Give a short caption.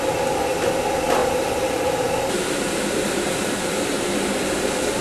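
Steady hum of a commercial kitchen's ventilation.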